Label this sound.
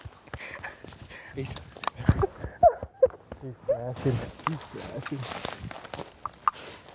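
bow and voices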